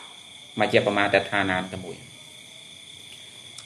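A man speaks briefly about a second in, then pauses, leaving a steady, high-pitched chirring of crickets in the background.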